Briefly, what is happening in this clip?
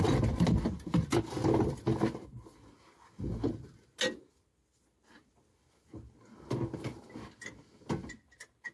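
Irregular clunks, knocks and scraping as a Star 200 truck's cab door and the hinged metal engine cover inside the cab are handled and the cover is lifted open.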